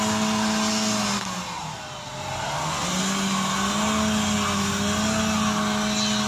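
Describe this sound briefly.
A car engine is revved high and held while its wheels spin on ice.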